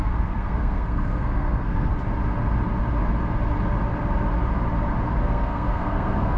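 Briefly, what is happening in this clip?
Steady road noise heard from inside a moving car: a low tyre and engine rumble at cruising speed, unchanging throughout.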